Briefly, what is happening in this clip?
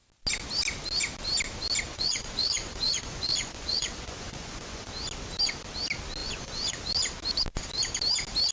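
Booted eagle chick calling for food.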